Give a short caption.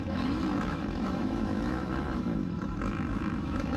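Racing quad (ATV) engines revving up and down as they run the track, their pitch rising and falling over and over, with more than one engine heard at once.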